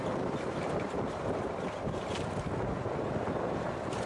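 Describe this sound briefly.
Helicopter running, a loud steady drone with faint engine tones that drift slowly in pitch.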